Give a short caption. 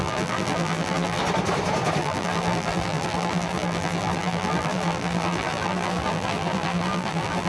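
JNR Class C11 steam tank locomotive (C11 190) running at speed, its wheels and rods rattling steadily over the rails.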